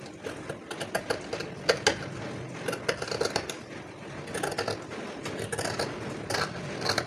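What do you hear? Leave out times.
Scissors cutting through fabric: a run of irregular snips and blade scrapes, with one sharper snip late on.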